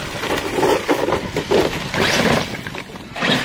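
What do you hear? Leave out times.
Traxxas X-Maxx RC monster trucks being driven hard in sand. The sound swells and drops again and again.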